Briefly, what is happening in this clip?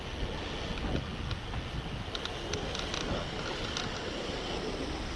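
Steady wind and road rumble on a bicycle-mounted action camera while riding through city streets.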